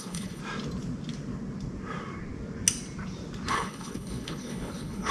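A climber breathing hard in several short puffs, the loudest two in the second half, with one sharp click about three seconds in.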